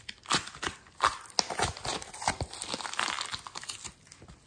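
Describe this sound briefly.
Hands working sticky slime and soft modelling clay, making runs of small sticky crackles and tearing sounds.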